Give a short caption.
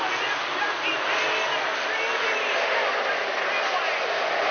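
A pack of modified dirt-track race cars running laps, their V8 engines making a loud, steady, continuous racket as they circle the track.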